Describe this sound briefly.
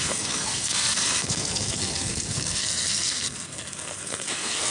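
Food sizzling loudly as it fries in a wide black pan over an open wood fire.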